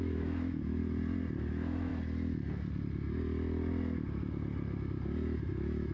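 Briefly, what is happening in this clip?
Honda dirt bike engine being ridden along a trail, its note rising and falling over and over with the throttle.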